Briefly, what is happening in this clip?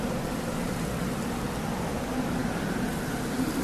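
A dark, rumbling sound-design drone under the title cards.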